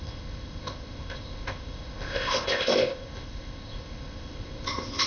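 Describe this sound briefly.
Wooden spatula stirring and scraping whole panch phoron seeds and dried red chillies around a dry non-stick frying pan as they are dry-roasted.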